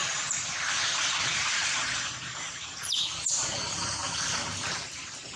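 A bird gives two short, high chirps a third of a second apart, a little past two and a half seconds in, each sliding quickly down in pitch, over a steady outdoor hiss.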